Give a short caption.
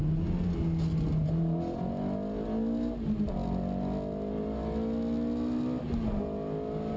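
Opel Manta rally car's engine at full throttle, heard from inside the cabin, pulling hard through the gears.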